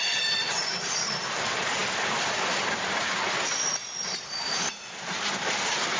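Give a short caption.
Norfolk Southern freight cars rolling past: a steady rumble and clatter of wheels on the rails, with brief high-pitched wheel squeals several times.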